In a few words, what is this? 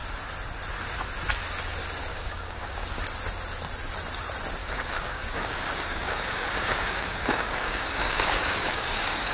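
dragged branches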